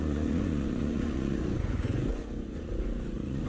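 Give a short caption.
Dirt bike engine revving up and down with the throttle as it crawls over rocks and roots.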